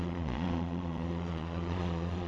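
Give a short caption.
Kubota skid-steer loader's diesel engine running steadily, its pitch rising and falling as it works lifting hay bales, with a few knocks.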